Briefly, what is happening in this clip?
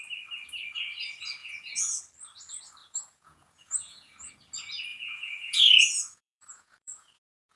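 Several songbirds singing.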